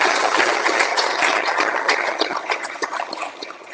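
Audience applauding at the end of a talk; the clapping thins out and fades toward the end.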